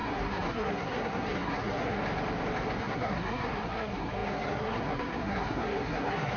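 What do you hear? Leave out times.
A steady mechanical hum that holds level and pitch throughout.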